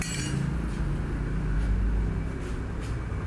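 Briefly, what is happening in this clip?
Stainless steel ladles and serving pots clinking as food is served.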